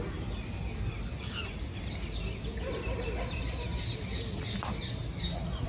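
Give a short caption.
Many small birds chirping in short repeated calls over a low, steady background rumble.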